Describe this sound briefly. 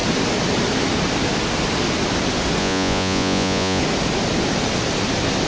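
Steady rush of water from the cave's underground river: an even, unbroken noise with no pauses or changes.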